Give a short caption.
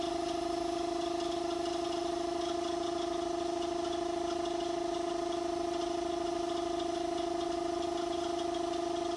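Homemade belt-driven piston air compressor, powered by a Bosch washing-machine motor, running steadily with an even hum and a fast mechanical rattle.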